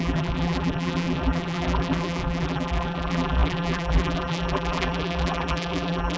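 Steady wind noise on the microphone, heaviest in the low end, over surf breaking and washing against rocks.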